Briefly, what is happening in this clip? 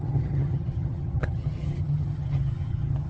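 A motor vehicle engine idling, a low steady rumble, with a few light clicks over it.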